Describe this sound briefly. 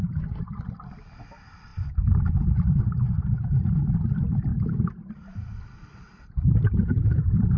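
A scuba diver breathing through a regulator underwater.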